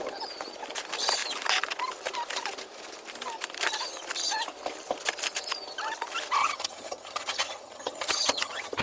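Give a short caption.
Dry sticks and twigs being stuffed into woven plastic sacks: constant rustling and scraping with frequent sharp snaps and cracks, and short high-pitched chirps scattered throughout.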